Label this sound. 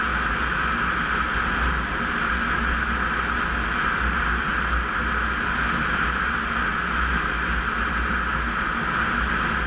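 snowmobile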